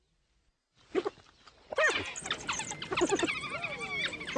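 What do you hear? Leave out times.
African wild dogs mobbing a spotted hyena: a quiet opening.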